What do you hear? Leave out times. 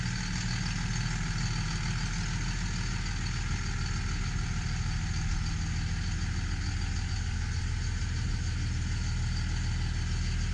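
2001 Dodge Ram 2500's 24-valve 5.9-litre Cummins turbo diesel idling steadily.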